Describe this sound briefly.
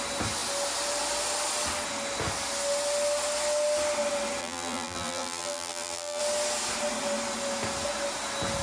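Rotary floor machine scrubbing chemical stripper into a waxed terrazzo floor, a steady low hum.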